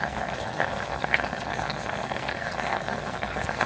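Stovetop cooking noise: a steady bubbling and crackling with many small irregular pops, from food simmering and boiling on the stove.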